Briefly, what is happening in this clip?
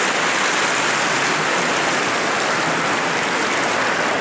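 A fast, shallow mountain river rushing over rocks: a steady, loud rush of water.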